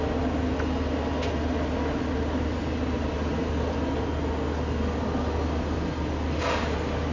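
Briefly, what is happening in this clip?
The steam locomotive 241P17 stands with its engine sounding a steady low hum and rumble.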